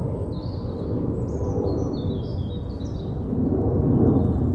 Dell Park, London - Dell Park playground
kids playing in the park